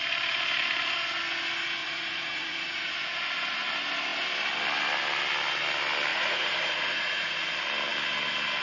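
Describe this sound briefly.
MSH Protos 500 electric RC helicopter in flight: a high motor and gear whine with rotor noise, its pitch wavering up and down as the head speed changes through the manoeuvres.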